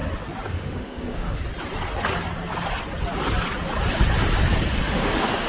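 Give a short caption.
Gentle surf washing onto a sandy shore.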